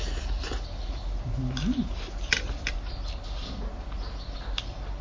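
Metal spoon and fork clinking and scraping against a ceramic plate of food in a few sharp taps, the loudest about two and a half seconds in. A brief rising hum of a voice comes just before it.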